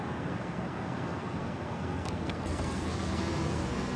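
Outdoor street noise with a motor vehicle's low engine rumble, growing louder in the second half.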